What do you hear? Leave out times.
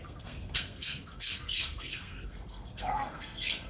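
Guinea pig biting and chewing a fresh green bean: a quick, irregular run of short, crisp crunches.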